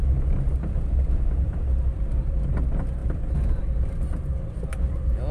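Inside the cabin of a Daihatsu Zebra van: a steady low engine and road rumble as it crawls over a broken, stony road, with a few light knocks and rattles.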